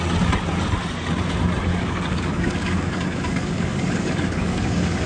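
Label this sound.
combine harvester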